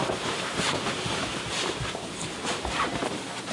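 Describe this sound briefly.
Bed sheets and pillow rustling faintly in a few irregular bursts as a sleeping man stirs and turns his head.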